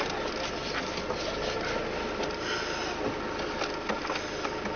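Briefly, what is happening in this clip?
Off-road 4x4's engine running as the vehicle creeps along a rough dirt track, heard from inside the cabin, with a few short clicks and knocks scattered through it.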